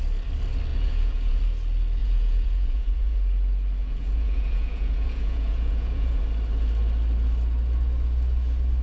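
UAZ Patriot driving over a snowy forest track, heard from inside the cabin as a steady low drone of engine and tyres.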